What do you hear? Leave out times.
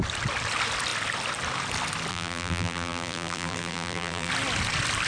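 Sea water washing at the shore, a steady hiss.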